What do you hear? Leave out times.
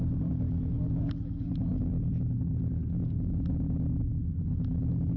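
Fishing boat's engine running at a steady, loud drone, with a few sharp ticks over it.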